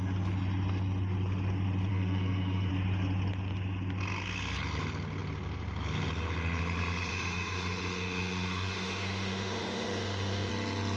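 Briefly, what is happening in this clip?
A ship's diesel engine running steadily.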